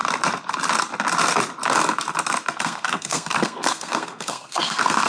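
Rapid, irregular clicking and rustling, like objects being handled close to the microphone.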